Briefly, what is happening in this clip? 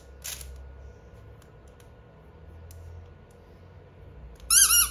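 Squeakers in a plush dog toy squeezed by hand again and again.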